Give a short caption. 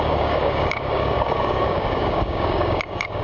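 BMW F800GS parallel-twin engine running while riding over rough dirt, its pitch rising and falling with the throttle, under heavy wind rush, with scattered knocks and rattles from bumps.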